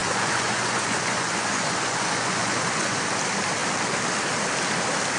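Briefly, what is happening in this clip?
Steady rush of flowing creek water.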